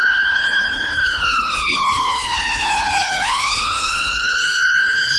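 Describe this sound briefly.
Siren of a London Ambulance Service Mercedes-Benz Sprinter ambulance sounding a slow wail.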